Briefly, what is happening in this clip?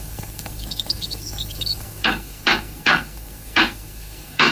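A few short bird chirps.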